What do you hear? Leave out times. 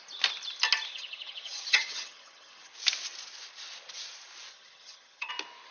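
Gear being unstrapped from a motorcycle's rear rack: rustling and scraping of straps and fabric, with four sharp metallic clinks that ring briefly.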